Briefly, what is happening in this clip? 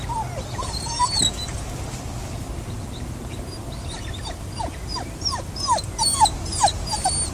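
A dog whining and whimpering.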